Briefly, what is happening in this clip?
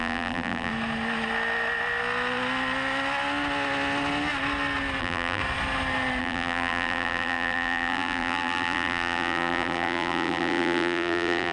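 BMW S1000RR's inline-four engine at race pace, heard from on the bike.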